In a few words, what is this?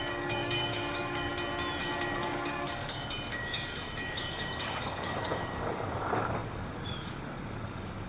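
crossing bell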